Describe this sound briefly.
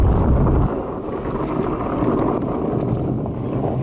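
Wind buffeting the microphone over the hiss of mountain bike tyres rolling on a dirt path.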